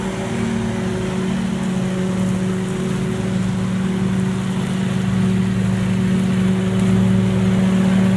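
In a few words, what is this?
lawn mower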